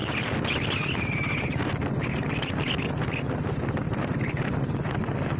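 Wind buffeting the microphone over a steady low rumble, with a few short high chirps in the first second and a half.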